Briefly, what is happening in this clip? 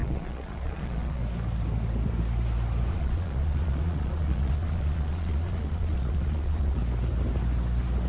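Motorboat engine running at a steady speed, with wind buffeting the microphone.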